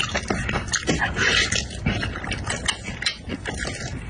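Close-up mouth sounds of biting and chewing a sticky, sauce-glazed piece of meat: a run of sharp wet clicks and smacks, with a longer wet suck about one and a half seconds in.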